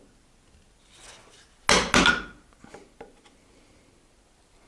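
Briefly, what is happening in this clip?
Bench chisel driven into a softwood board by blows on its handle, chopping out wood: four pairs of sharp knocks.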